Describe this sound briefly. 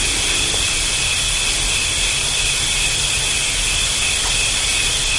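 Crickets chirring steadily, faint and high-pitched, over low background hiss.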